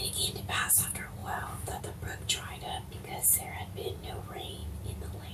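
Whispered speech: a passage of scripture read aloud in a whisper, with a few sharp hissing s sounds.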